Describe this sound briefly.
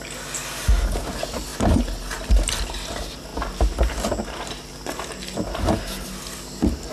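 Close-up eating sounds: wet chewing and mouth noises as soft lempeng flatbread with sambal is eaten, along with fingers tearing the flatbread.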